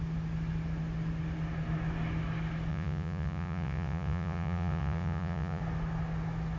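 A steady low hum over a faint rumble, typical of distant street traffic heard through window glass.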